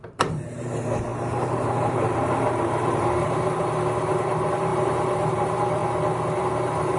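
Logan 825 metal lathe switched on with a click, its electric motor and belt-driven spindle spinning up over about a second, then running steadily at top pulley speed, around 1,400 RPM.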